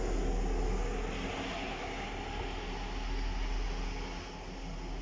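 Class 158 diesel multiple unit pulling away from the platform, its underfloor diesel engines droning steadily with a deep low hum under the rolling noise of the train, easing a little about two thirds of the way through as it draws off.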